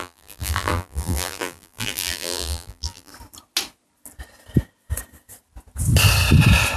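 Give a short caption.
A phone being handled close to its microphone: irregular rubbing, scraping and clicking from fingers on the phone.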